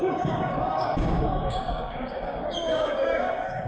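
Dodgeballs bouncing and striking on a hardwood gym floor: a few sharp thuds over background voices.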